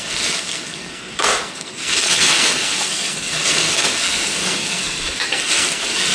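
Plastic packaging bag crinkling and rustling as a new trailing arm is pulled out of it, with a sharp knock about a second in, the loudest sound, and a louder stretch of crinkling just after.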